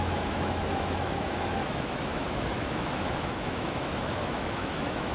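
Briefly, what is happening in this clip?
Steady rush of running water, like a stream or waterfall.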